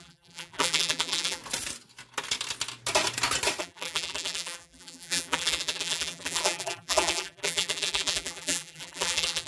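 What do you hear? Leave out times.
Quarters clattering in a coin pusher machine: coins clinking onto the metal playfield and against each other in repeated bursts of rapid clicks, over a steady low hum.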